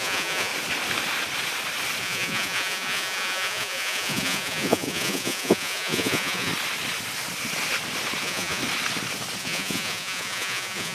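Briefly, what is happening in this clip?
Steady hiss of skis sliding over packed, groomed snow, mixed with wind on the microphone.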